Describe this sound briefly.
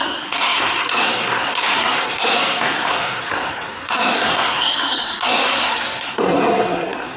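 Table tennis rallies: the ball clicking off rackets and bouncing on the table in quick exchanges, point after point.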